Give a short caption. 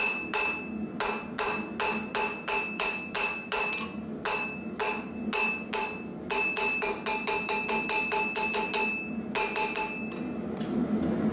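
Hand hammer beating red-hot steel bar on an anvil.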